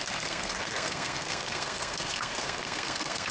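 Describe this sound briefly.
Steady rain falling: an even hiss of water with many small, sharp drop ticks scattered through it.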